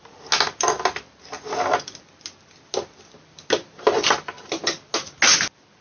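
Handling noise: a quick run of irregular knocks and rustles as toys are moved by hand and the camera is shifted, with the loudest knock near the end, then it stops.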